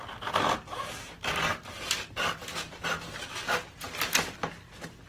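Scissors cutting through folded freezer paper, with irregular crisp snips and the paper rustling.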